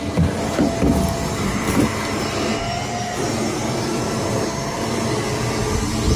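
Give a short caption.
Hoover vacuum cleaner running continuously while picking up a test mess. Its motor is a steady whir.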